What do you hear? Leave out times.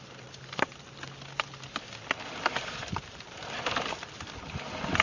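Sewer inspection camera and its push cable being pulled back through the pipe.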